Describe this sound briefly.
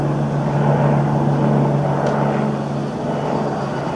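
Helicopter flying in the night sky: a continuous drone of rotor and engine.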